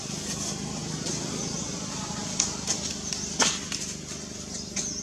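A steady low mechanical hum, like a motor running at a distance, with a few sharp clicks, one louder about halfway through.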